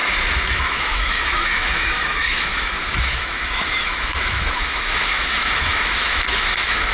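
Whitewater rapids rushing around a downriver racing kayak as it is paddled hard, water splashing off the blades and bow, with a heavy low rumble of water buffeting the boat-mounted camera. A few sharp clicks stand out, one about halfway through and two near the end.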